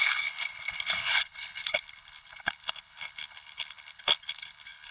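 Rustling and scraping for about a second and a half, then a single sharp knock about two seconds in, followed by a few faint ticks.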